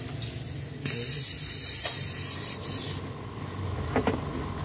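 Aerosol carbon cleaner spraying through a removed fuel injector in one hissing burst of about two seconds, starting about half a second in, to flush out its passages. A sharp click follows near the end.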